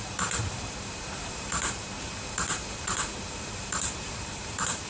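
USB computer mouse button clicked six times at irregular intervals, each click a quick double tick of press and release.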